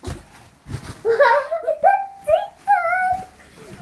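A young child's high-pitched wordless calls, several rising and falling wails in a row, after a soft thump on a mattress just after the start.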